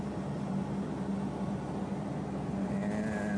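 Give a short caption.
Car engine and road noise heard from inside the cabin while driving: a steady low hum.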